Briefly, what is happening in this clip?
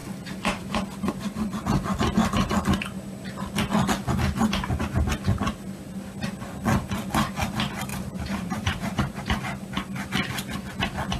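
Knife sawing through a crisp pan-fried flatbread pie on a plate.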